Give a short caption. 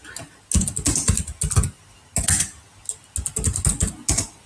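Computer keyboard typing in quick runs of keystrokes.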